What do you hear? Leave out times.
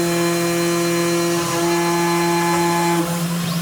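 CNC router spindle running with a steady whine while its small end mill cuts a white plastic sheet.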